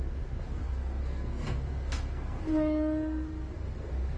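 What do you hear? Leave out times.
Diesel railcar running with a steady low engine hum and a few sharp clicks from the rails.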